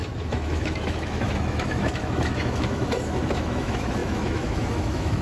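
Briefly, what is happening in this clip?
Diesel engine of the Botchan Ressha locomotive, a diesel built to look like a small steam engine, running steadily at low revs as the locomotive moves slowly along the track.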